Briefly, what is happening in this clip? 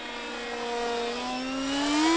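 Electric RC plane's brushless motor (Sunnysky 3525 880kv) and 12x6 propeller running in flight with a steady pitched drone.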